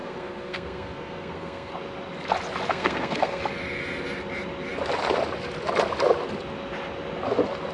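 Steady hum of a boat's electric trolling motor, with irregular water splashing from about two and a half seconds in, loudest around the middle and again near the end.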